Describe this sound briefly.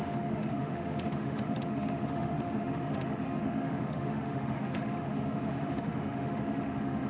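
Steady interior noise of a moving road vehicle.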